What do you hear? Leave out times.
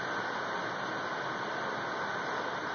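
Steady rush of air from the cooling fans of a supercomputer cluster with more than 8,000 cores, with a steady whine on top. The fans are working to carry about 2 megawatts of heat out of the systems.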